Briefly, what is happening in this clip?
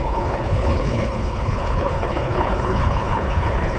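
Super73 ZX electric bike riding through city traffic: a dense low rumble of wind on the microphone, tyre and traffic noise, with a thin steady whine above it.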